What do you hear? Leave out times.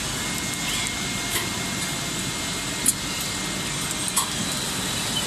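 Automated cable coiling and packing machinery running on a factory floor: a steady machine hum with scattered clicks and clanks of the grippers and conveyors.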